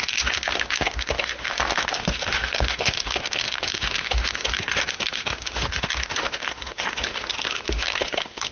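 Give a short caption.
Two dogs crunching and chewing dry kibble close to a microphone: a dense, unbroken run of crisp crackling crunches, with low knocks as muzzles and kibble hit the food mat.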